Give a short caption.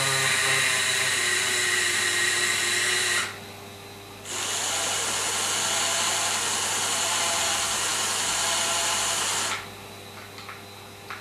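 Small electric motor of a Faller model container gantry crane running with a steady whine over a low hum.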